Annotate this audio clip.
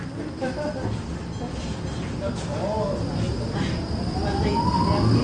Soundscapes > Urban
Sound of tram moving near a stop in Tampere. Recorded with Apple iPhone 15.
tram, streetcar, transport